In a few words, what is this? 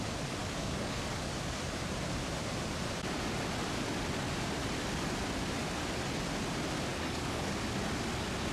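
waterfall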